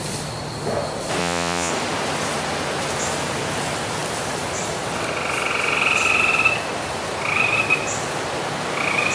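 A frog calling in short trills, three times from about five and a half seconds in, over a steady outdoor hiss.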